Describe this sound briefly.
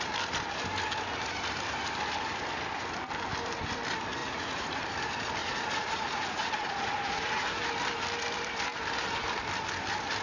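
Radio-controlled racing boats running at full speed: a steady high motor whine that wavers slightly in pitch as the boats turn, over a constant hiss.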